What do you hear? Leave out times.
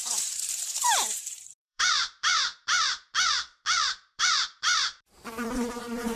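Crows cawing.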